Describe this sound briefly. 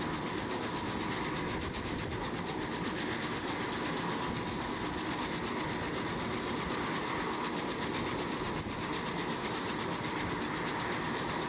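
Kaman HH-43 Huskie helicopter running on the ground, its two intermeshing rotors turning at a steady speed: an even, rapid rotor chop over a steady engine whine.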